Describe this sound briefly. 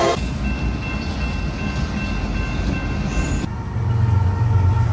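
Trains passing close by in a string of abruptly cut clips: diesel locomotives rumbling past.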